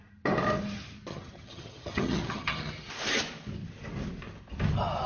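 Driveshaft slip yoke being pushed and wiggled onto the transmission output shaft: a string of irregular metal clunks and scrapes as it binds and is worked on, with a sharp knock about half a second in.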